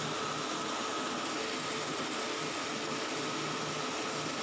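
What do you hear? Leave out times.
Chicken and zucchini slices sizzling steadily on a grill plate over a portable gas stove.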